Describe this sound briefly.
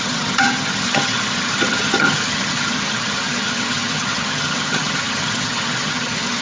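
Chayote strips and chicken sizzling in a frying pan as they are stirred with a wooden spatula, over a steady low hum.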